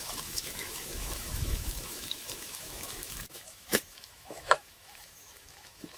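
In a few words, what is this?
wok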